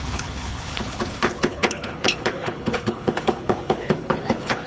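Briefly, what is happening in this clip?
Street-food cooking: food frying and sizzling in a pan.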